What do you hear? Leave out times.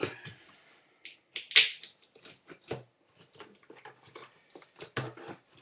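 Cardboard shipping box being opened and its packing handled by hand: irregular rustling, scraping and light knocks.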